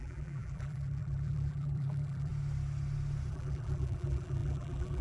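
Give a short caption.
Off-road 4x4 vehicle's engine revving up and down in a few bursts.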